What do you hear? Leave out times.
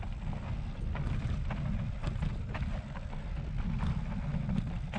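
Mountain bike ridden over rough trail.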